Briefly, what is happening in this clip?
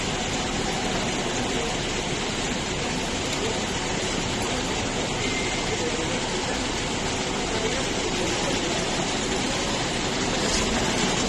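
A steady, even background din with indistinct voices mixed in.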